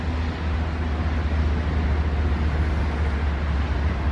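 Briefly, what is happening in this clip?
BNSF diesel freight locomotives working under power as they come out of a tunnel and approach: a steady deep engine rumble with track noise over it.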